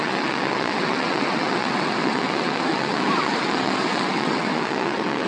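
Ocean surf breaking and washing onto a sandy beach: a steady, even rush of waves.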